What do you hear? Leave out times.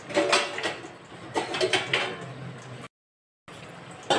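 A white plastic spoon stirs and scrapes boiled meat pieces against the side of an open aluminium pressure cooker, in three short bursts of scraping and clinking.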